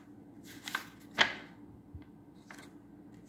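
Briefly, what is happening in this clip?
Pages of an illustrated children's Bible being turned by hand: a string of short paper rustles and flips.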